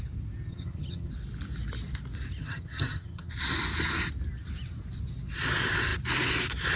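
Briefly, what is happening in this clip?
Bow drill at work: a wooden spindle grinding in a wooden hearth board as the bow saws it back and forth in rapid, even strokes.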